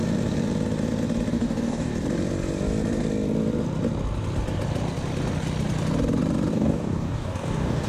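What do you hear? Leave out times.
KTM 300 XC-W two-stroke dirt bike engine running under load on a trail ride, its pitch rising and falling with the throttle.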